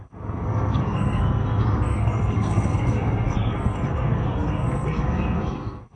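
Outdoor ambience: a steady low rumble with small birds chirping now and then, dropping out briefly twice at the shot changes.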